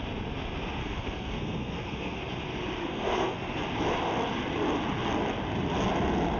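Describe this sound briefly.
Rockwell B-1B Lancer's four jet engines at takeoff power as the bomber lifts off and climbs away.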